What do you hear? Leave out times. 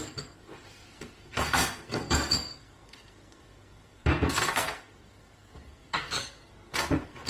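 Metal pots, pans and lids clattering and knocking as they are rummaged through in a kitchen cupboard, in repeated bursts with pauses between them. A few brief metallic rings come from the lids and pots striking each other.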